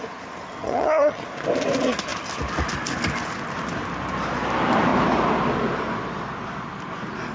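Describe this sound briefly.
Borzois playing.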